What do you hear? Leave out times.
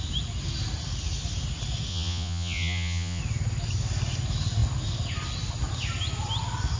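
Outdoor ambience: a steady low rumble with scattered short, high, downward-sliding chirping calls and a few light clicks.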